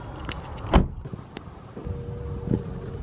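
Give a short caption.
A person getting out of a car, with clothing rustle and shuffling on asphalt.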